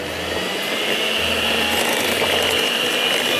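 Electric mixer switching on and running steadily, beating a cheesecake filling, with a high whine over the whir of its motor.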